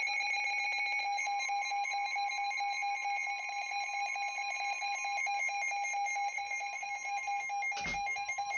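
NOAA weather alert radios sounding their alarms for a severe thunderstorm warning: a loud, steady high-pitched alarm tone, joined about one and a half seconds in by a single steady lower tone, the 1050 Hz warning alarm tone of the weather broadcast. Near the end there are two knocks and the high alarm cuts off, leaving the 1050 Hz tone.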